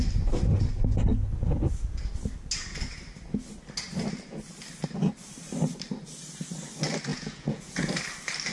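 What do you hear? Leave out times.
Someone climbing stairs: irregular footsteps, clothing rubbing on the microphone and heavy breathing, with some muffled talk.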